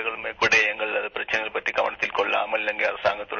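A man speaking without a break, his voice thin and narrow as over a telephone or radio line.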